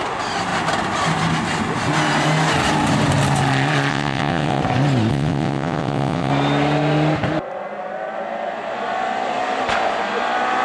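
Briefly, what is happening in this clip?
Rally cars at racing speed on a special stage, their engines revving hard, with the pitch climbing through the gears and falling away.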